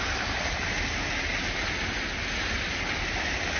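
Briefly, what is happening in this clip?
Fountain water jets splashing into a basin.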